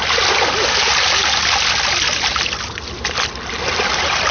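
Shallow muddy water sloshing and splashing as it is scooped through by hand and with a plastic basket. The splashing eases briefly a little past the middle and picks up again near the end.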